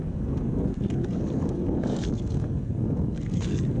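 Steady wind rumble on the microphone out on open water, with light clicks and knocks from hands handling plastic kayak gear: one at the start, a cluster about two seconds in and another near the end.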